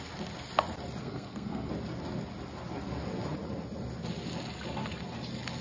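Diced potatoes sizzling as they fry in a pan, a steady rain-like hiss. The metal spatula clinks sharply against the pan about half a second in and again near the end as it stirs.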